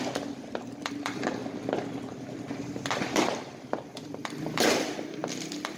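Fireworks and firecrackers going off across a city at night: an irregular series of sharp bangs and pops, the loudest about four and a half seconds in.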